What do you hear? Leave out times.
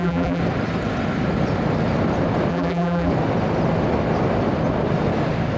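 An engine running steadily, a low even drone with no change in pace.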